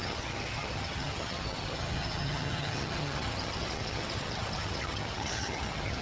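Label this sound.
ambience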